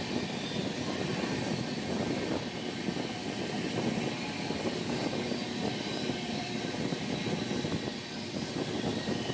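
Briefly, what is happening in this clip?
Cheran Express passenger train running on the track: a steady rumble of wheels and carriages.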